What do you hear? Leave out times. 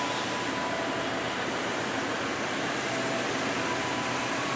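KRL commuter electric train (set TM 6132) at a station platform: a steady rush of running noise with faint motor whine tones that shift in pitch, growing slightly louder.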